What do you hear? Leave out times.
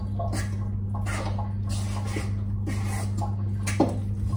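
A big metal spoon folding wet muffin batter in a stainless steel mixing bowl: wet squelching and scraping strokes with irregular knocks of the spoon against the bowl. A steady low hum runs underneath.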